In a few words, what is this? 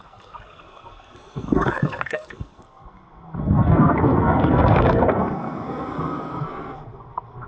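air bubbles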